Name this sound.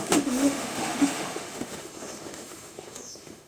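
dove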